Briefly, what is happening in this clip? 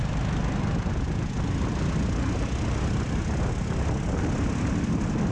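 Go-kart engine running hard at racing speed, heard onboard, with heavy wind noise on the microphone.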